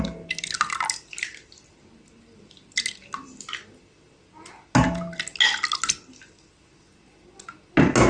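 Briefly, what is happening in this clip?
A steel ladle scooping chalop, a thin sour-milk drink with chopped greens and cucumber, out of a steel bowl and pouring it into small bowls.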